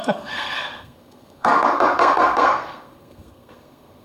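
A man laughing in two bouts of quick, even 'ha-ha' pulses: the first tails off just after the start with a breath, and the second runs for about a second and a half near the middle.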